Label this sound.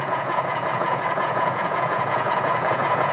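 food processor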